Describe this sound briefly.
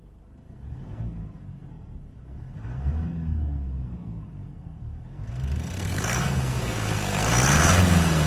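Toyota Hilux's 2.5 L 2KD-FTV intercooled turbo-diesel four-cylinder: a few clicks.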